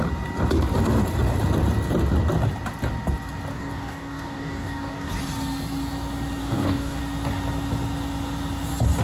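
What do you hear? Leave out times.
Rear-loading garbage truck at work.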